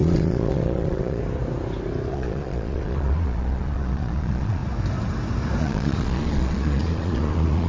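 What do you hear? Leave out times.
A motor vehicle's engine running.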